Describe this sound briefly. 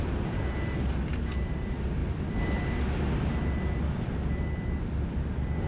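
Diesel engines of a large excavator and dump trucks running steadily under load, with a vehicle reversing alarm beeping at an even pace over them and the odd sharp metallic knock.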